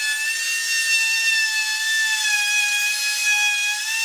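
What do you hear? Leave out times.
Hand-held plunge router cutting along the edge of a wooden board.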